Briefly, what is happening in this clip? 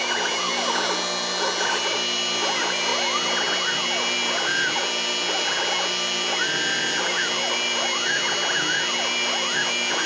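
Homebuilt CNC router with a Dremel as spindle: the axis stepper motors whine up and down in pitch again and again as the machine moves, over the steady whine of the spinning Dremel.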